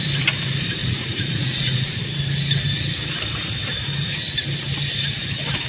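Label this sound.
animal call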